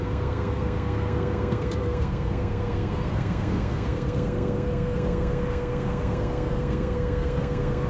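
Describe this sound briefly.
Sherp amphibious ATV's engine running steadily under load, heard from inside the cab, with a constant high whine over its low rumble as it pushes through floating river ice.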